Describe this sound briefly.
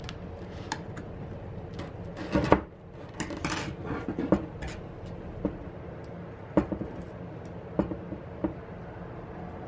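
Scattered clicks, taps and scrapes of prying tools working at the edge of an iPad Pro's glass screen assembly and aluminium frame.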